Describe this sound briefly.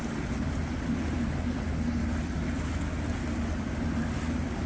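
A boat's 90-horsepower outboard motor running at a steady, unchanging pitch, with water and wind noise on the microphone.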